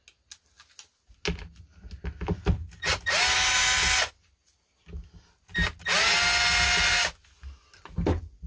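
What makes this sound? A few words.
power driver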